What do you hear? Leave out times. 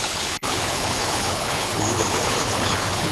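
Outdoor ambience: a steady hiss of open-air background noise.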